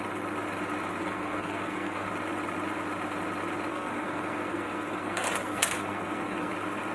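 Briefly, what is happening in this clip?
LGP-30 vacuum-tube computer running with a steady hum and scattered sharp clicks.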